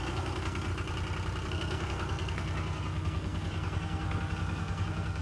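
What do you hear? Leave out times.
A steady high-pitched warning buzzer sounds from the engine panel.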